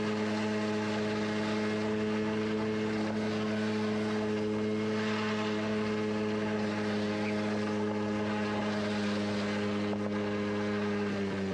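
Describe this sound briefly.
Small off-road vehicle engine running hard at a steady high speed close by.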